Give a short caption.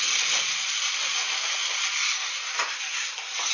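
Steady hiss.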